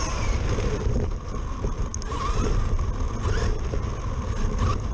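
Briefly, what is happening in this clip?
Traxxas Slash RC truck running on 4S power, heard from on board: the motor and gear whine rises and falls in pitch again and again with the throttle, over a steady low rumble of tyres and wind on the microphone.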